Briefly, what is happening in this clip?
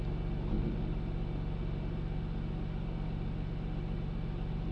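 Toyota 4Runner's engine idling through a Flowmaster Super 40 muffler, heard from inside the cab as a low, steady drone.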